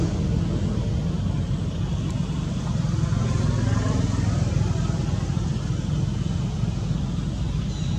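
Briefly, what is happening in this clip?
Road traffic, running steadily, with two louder vehicle passes.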